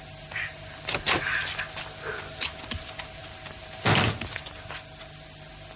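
A few light knocks and bumps, then one loud, heavy slam about three and a half seconds in.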